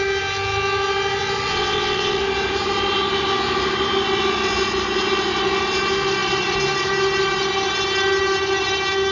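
A loud, steady horn-like tone held on one pitch, fading away over the last second or so.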